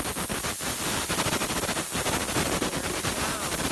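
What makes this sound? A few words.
compressed air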